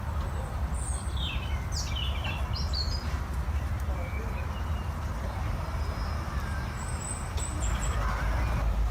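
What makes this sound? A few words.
bird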